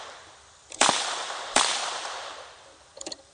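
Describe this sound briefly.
Tippmann .22 LR Gatling gun firing three single shots, slowly cranked one round at a time.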